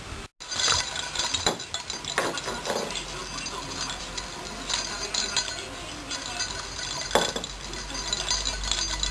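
A bell inside a plastic cat-toy ball jingling and rattling in irregular bursts as a kitten bats and chases it.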